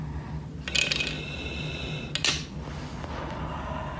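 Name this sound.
incentive spirometer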